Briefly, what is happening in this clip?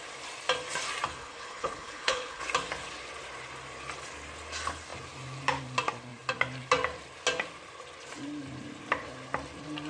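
Chopped onion frying in olive oil in a stainless steel pot, stirred with a wooden spoon that knocks and scrapes against the pot many times.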